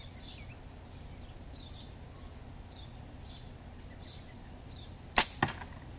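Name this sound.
slingshot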